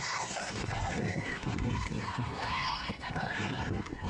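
A crowd of children singing and shouting together, many high voices overlapping, some notes held long, with scattered sharp knocks through it.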